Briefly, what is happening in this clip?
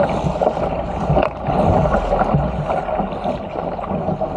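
Continuous rush and splash of seawater along the hull of a Stealth 475 fishing ski as it is paddled downwind through chop, with irregular splashes from the paddle blades and waves.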